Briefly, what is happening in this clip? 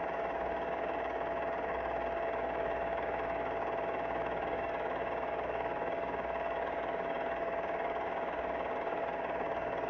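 Film projector running: a steady mechanical whine made of several fixed tones over a hiss, unchanging throughout.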